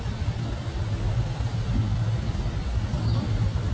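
Steady low rumble under a faint hiss: outdoor ambience.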